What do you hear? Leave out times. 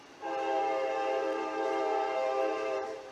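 Freight locomotive's air horn sounding two long blasts, each a chord of several steady tones.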